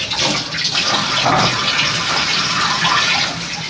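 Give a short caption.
Kitchen tap running faintly into the sink during hand dishwashing, the flow pausing briefly a few times.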